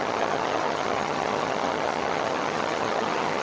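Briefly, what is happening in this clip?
Heavy monsoon downpour: a dense, steady hiss of rain that does not let up.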